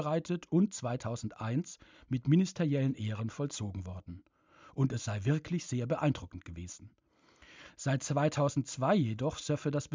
lehesten - staatsbruch
Produktion: Deutschlandradio Kultur/Norddeutscher Rundfunk 2009
Germany